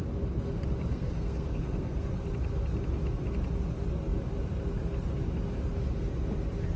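Airliner cabin noise in an Airbus A320-232 with IAE V2500 engines: a steady, loud, deep rumble with two held engine tones running through it.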